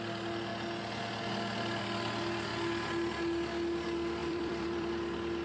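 Cat 259D compact track loader's diesel engine running steadily as the machine drives slowly over sand on its rubber tracks. A steady mid-pitched tone rides on the engine sound, pulsing and growing stronger from about one and a half seconds in.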